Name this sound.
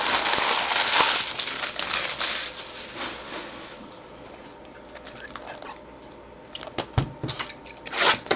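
cardboard box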